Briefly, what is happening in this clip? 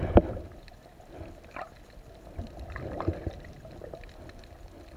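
Muffled underwater noise heard through a handheld camera's waterproof housing.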